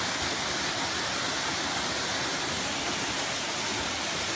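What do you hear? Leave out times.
Steady rush of a small waterfall plunging into a pool.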